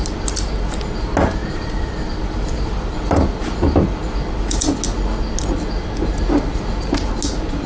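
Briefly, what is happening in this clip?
Scattered small clicks and taps of hands handling a stainless-steel rubber-band pistol while a rubber band is hooked onto its brass muzzle, with a few louder knocks.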